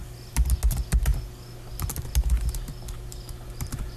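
Typing on a computer keyboard: irregular keystrokes, several of them louder about a second in, over a steady low hum.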